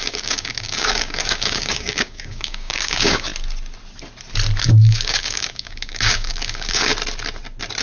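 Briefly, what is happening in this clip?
Shiny foil wrappers of trading-card packs being torn open and crinkled in the hands, in an irregular run of rustles and crackles.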